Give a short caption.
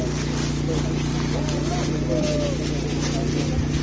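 A steady low engine hum, with faint voices in the background.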